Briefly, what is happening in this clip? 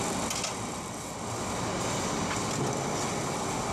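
Loud, steady din of factory machinery: a dense mechanical rumble and clatter, with brief high hisses now and then.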